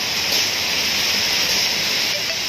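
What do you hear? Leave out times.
Heavy rain pouring steadily, a dense, even hiss of drops on the road, roofs and trees, with a car passing on the wet street.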